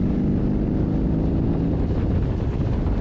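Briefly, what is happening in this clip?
BMW R18's 1800 cc boxer twin engine under way, its note rising several times as the bike accelerates through the gears, beneath heavy wind noise on the microphone.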